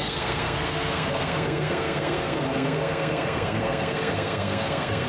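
Haas VF-6/40 vertical CNC machining center running with a steady mechanical hum and whir; a high hiss cuts out about half a second in.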